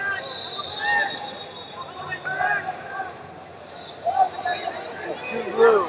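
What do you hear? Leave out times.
Wrestling arena ambience: scattered, unintelligible shouting from coaches and spectators, with repeated short, high-pitched whistle-like tones and occasional thuds from bodies hitting the mat.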